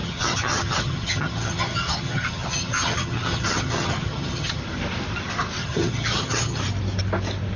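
Chopsticks clicking and scraping against a ceramic ramen bowl as thick noodles are stirred and lifted, in scattered short clicks, over a steady low hum.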